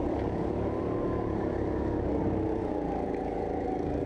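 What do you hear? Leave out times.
Go-kart's small engine running hard as the kart laps, its pitch climbing and dropping as it speeds up on the straights and slows for the corners.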